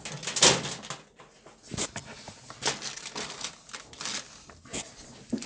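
Small plastic XT60-to-XT30 connector adapters being handled against a parallel charging board: a string of light clicks and taps, the loudest about half a second in.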